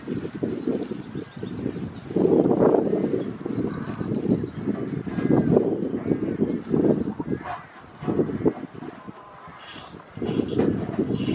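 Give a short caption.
Free-range chickens clucking on straw.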